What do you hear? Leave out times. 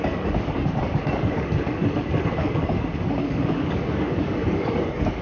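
Indian Railways express passenger coaches passing at high speed close by: a steady rumble of steel wheels on the track, with the clatter of the wheels running over the rail joints.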